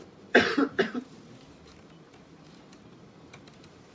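A single cough in two quick bursts about half a second in, as loud as the surrounding speech, followed by quiet with a few faint ticks.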